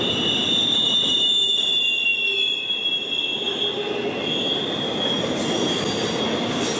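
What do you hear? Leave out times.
Double-stack intermodal freight cars rolling past with a steady rumble of steel wheels on rail, overlaid by long high-pitched wheel squeals that waver in pitch and come and go.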